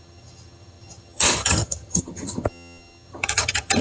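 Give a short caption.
Irregular clicks, taps and metallic clinks of small bicycle brake parts and a pivot bolt being handled as a V-brake arm is fitted to the frame's brake boss.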